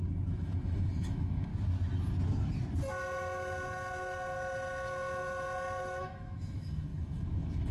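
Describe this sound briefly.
East German-built EL2 electric locomotive sounding its horn.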